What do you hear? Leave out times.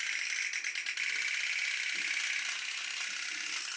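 Tin 'Robin' pop-pop steam boat running, its candle-heated boiler putting out a fast, steady rattling putt-putt.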